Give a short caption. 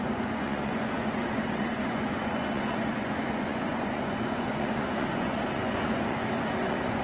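Diesel machinery of a large crab-fishing boat running steadily, with a constant low hum, over the splash of water pouring from a deck discharge pipe.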